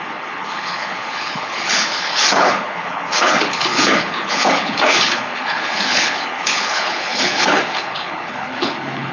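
A kitten's claws scratching and scraping on a woven cane chair back as it climbs, in an irregular string of short scrapes, the loudest about two and a half seconds in and again near the end.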